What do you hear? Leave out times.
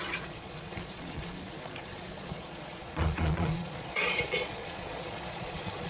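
Steel spatula stirring soya-chunk curry in a non-stick kadai, scraping and clicking against the pan over a steady low sizzle of the simmering gravy.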